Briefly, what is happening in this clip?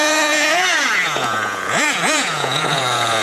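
Nitro RC buggy's small two-stroke glow engine revving up and down sharply as it is driven.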